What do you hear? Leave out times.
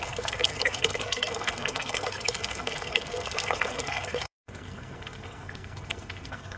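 Water in a garden fish pond trickling and bubbling, a dense patter of small drips and splashes.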